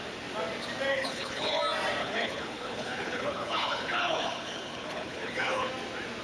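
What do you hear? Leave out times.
Coaches and spectators calling out in a gym hall, voices coming and going.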